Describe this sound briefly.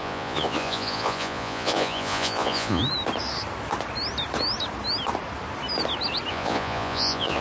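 Small birds chirping.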